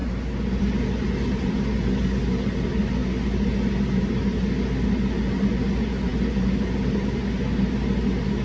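Small electric motor of a rotating mirrored display turntable, humming steadily as it turns, getting a little louder about half a second in.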